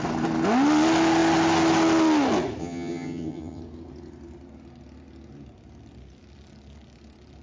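Drag motorcycle engine doing a burnout: revved hard about half a second in and held at high revs for about two seconds with tyre hiss over it, then the revs drop and the engine fades as the bike rolls away.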